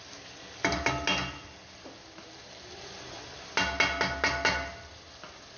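Wooden spoon stirring minced meat and onion frying in a pot, clacking against the pot's sides in two quick runs with a ringing tone, about a second in and again about four seconds in, with a single knock near the end. A low steady sizzle of the frying mince runs underneath.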